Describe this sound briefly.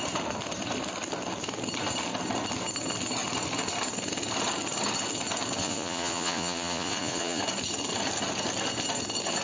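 Tractor tyre rubber cutting machine stripping the old tread off a turning tractor tyre in preparation for remoulding: a loud, steady mechanical noise.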